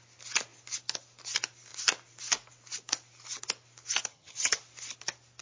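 Playing cards being dealt one by one onto four piles: a quick, irregular run of short card snaps and slides, about three a second.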